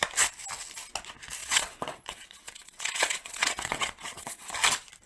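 Cardboard blister packaging being torn open by hand: a run of irregular paper-and-card rips, with the plastic blister and foil booster crinkling as it is pulled free near the end.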